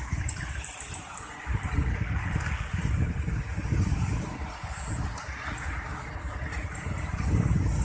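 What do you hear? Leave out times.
Wind buffeting the microphone outdoors.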